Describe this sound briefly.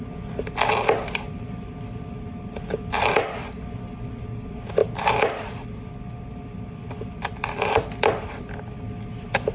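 Chef's knife cutting carrot batonnets into small dice on a plastic cutting board.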